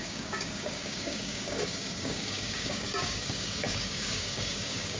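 Chicken sizzling gently over weak heat as it sautés with onion, garlic and ginger in a metal pot, with a spoon stirring and clinking against the pot; one sharper clink about three seconds in.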